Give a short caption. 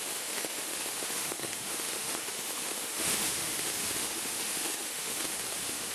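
Steady light rain, a drizzle, falling on a tarp shelter overhead and the surrounding forest.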